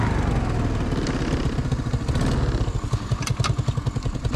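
ATV engine whose revs drop at the start and then settle to a low, uneven chugging idle.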